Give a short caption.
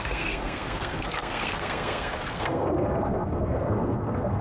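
Sea water surging and splashing, with many short splashes through the first part.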